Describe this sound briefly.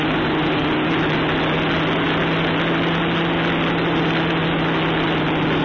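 Motorcycle engine running at a steady cruise, heard from on board over a constant rush of wind.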